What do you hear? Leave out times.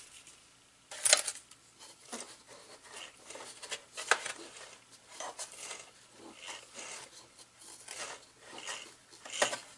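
Plastic parts of an upright vacuum's base being handled and fitted together by hand: scattered clicks, light knocks and rubbing scrapes of plastic on plastic.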